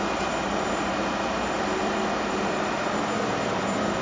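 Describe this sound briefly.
Loud, steady running noise of an offshore vessel's engine-room machinery.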